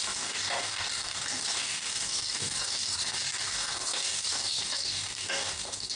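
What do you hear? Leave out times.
Split green chillies sizzling in hot oil in a flat frying pan, with a metal spatula scraping the pan and clicking as the chillies are lifted out.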